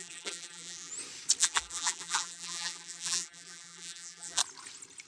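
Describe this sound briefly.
Shallow water trickling over and through a wire-mesh intake screen, with irregular splashes and sharp clicks as a hand scrapes leaves and sand off the clogged screen.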